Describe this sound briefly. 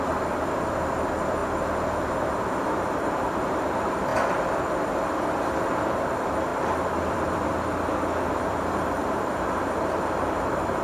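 Steady machine-shop din from lathes and other machine tools running, with a constant hum and a low drone that comes and goes.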